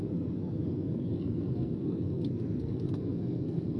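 Steady low cabin noise of an Embraer E190 airliner in flight, from its CF34 turbofan engines and the air rushing past the fuselage.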